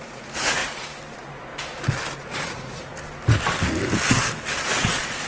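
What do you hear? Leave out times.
Plastic packaging rustling and scattered light knocks as metal heat-press attachments are handled on a table.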